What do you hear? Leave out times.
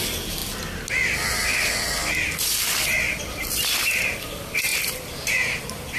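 Crows cawing repeatedly in short separate calls, about eight of them. Brief splashes of water as the tea-dust water used to season a new clay pot is tipped out onto the ground.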